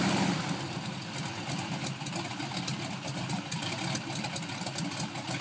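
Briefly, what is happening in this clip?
Jacobs radial aircraft engine running on a test stand, spinning its propeller.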